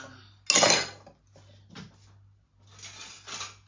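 Kitchen utensils clinking and scraping in a mixing bowl while ingredients are handled, with the loudest scrape about a second in and another near the end. A low steady hum runs underneath.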